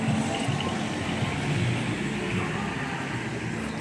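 Steady town street background: a low hum of traffic and general street noise, with no single sound standing out.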